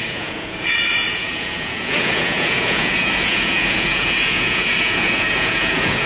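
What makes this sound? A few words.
machinery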